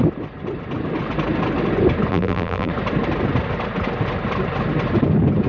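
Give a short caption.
Tugboat's diesel engines running steadily during berthing manoeuvres, a loud, constant rumble heard from the aft deck below the exhaust stacks.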